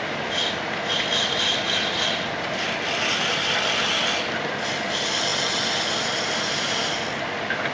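Small gear motors of a hobby robotic arm whirring as the arm moves: several short runs, then two longer steady runs of a high-pitched whine. A few brief clicks follow near the end.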